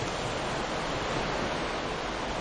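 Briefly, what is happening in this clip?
Ocean surf: a steady wash of breaking waves with gentle slow swells in loudness.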